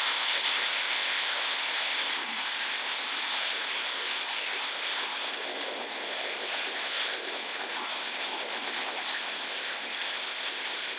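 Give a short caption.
Rain falling on a car, heard from inside it as a steady, even hiss.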